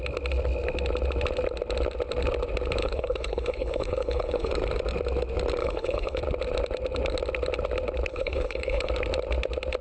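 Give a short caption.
Continuous loud rattling rumble of a mountain bike riding fast down a dirt trail: tyres on packed dirt and loose stones, chain and frame chatter, and wind. It is picked up by a camera mounted on the bike itself, so every jolt comes through as rattle.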